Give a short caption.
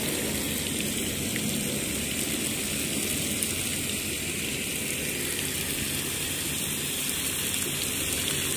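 Garden watering spray hissing and pattering steadily as it falls on potted plants and the paving around them.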